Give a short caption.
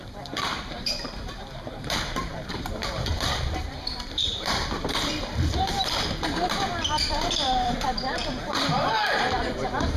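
Badminton rackets striking a shuttlecock: a series of sharp, irregularly spaced hits over the murmur of voices in an echoing sports hall.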